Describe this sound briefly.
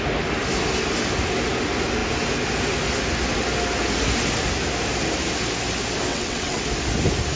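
Automatic car wash equipment running: water spraying over spinning cloth brushes, a steady rushing noise.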